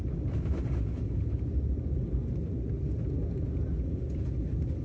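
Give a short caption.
Cabin noise of a jet airliner landing, heard from inside by a window seat: a loud, steady low rumble of engines and rushing air that carries on through touchdown and the roll-out on the runway.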